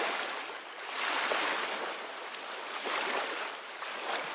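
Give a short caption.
Gentle sea waves washing in and out on a shore.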